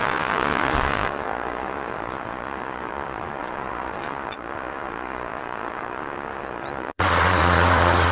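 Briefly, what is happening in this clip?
Jet airliner engines on approach and landing, a steady rushing jet noise.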